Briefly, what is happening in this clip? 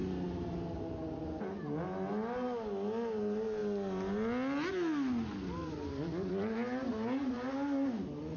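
Motorcycle engine revving hard over and over.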